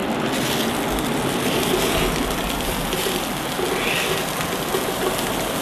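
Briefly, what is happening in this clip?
Diced vegetables sizzling steadily on a hot flat-top griddle as they are stirred with a spatula.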